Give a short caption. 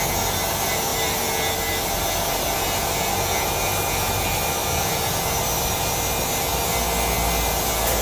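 A steady electrical hum with faint high whining tones, unchanging throughout.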